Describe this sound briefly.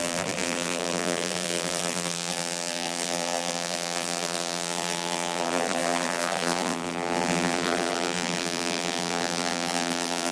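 Several racing riding lawn mowers running hard on their small engines, their pitch repeatedly rising and falling as they rev through the corners.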